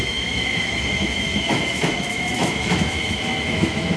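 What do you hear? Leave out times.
Keisei 3100 series electric train pulling out along the platform: the traction motors whine, one tone rising in pitch as the train gathers speed, over a low rumble and wheels clacking on rail joints.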